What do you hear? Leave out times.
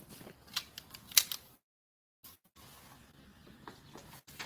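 Arrows being pulled out of a foam archery target and handled.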